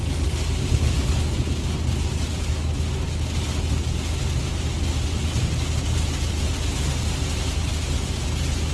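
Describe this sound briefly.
Heavy rain beating on a car's windshield and roof, heard inside the moving car's cabin over a steady low road and engine rumble.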